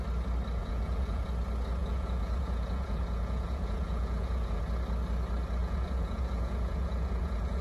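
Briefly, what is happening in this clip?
Heavy diesel engines of a LiuGong crawler bulldozer and a dump truck running steadily while the truck raises its tipper bed.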